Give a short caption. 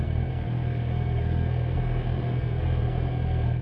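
Yamaha R1 inline-four motorcycle engine heard from an onboard camera at highway speed, with wind rushing over the microphone.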